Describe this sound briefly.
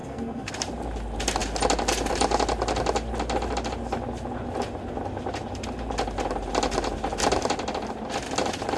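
On-board sound of an Alexander Dennis Enviro500 MMC double-decker bus.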